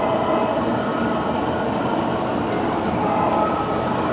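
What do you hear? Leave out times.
A Metrolink train's Nathan K5LA five-chime air horn sounding a series of long chord blasts, heard from aboard the train over the steady running rumble of the cars.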